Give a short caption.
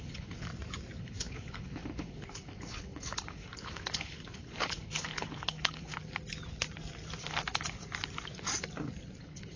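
Several people eating with chopsticks from bowls: many small, irregular clicks of chopsticks against the bowls, over a steady low rumble.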